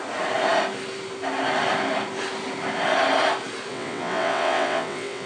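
A person breathing audibly close to the microphone, a rush of breath about every second, over a steady faint hum.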